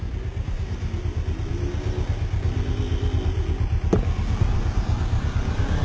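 Vehicle engine running steadily with a pulsing low rumble and light hiss, a single sharp click about four seconds in; the sound cuts off abruptly near the end.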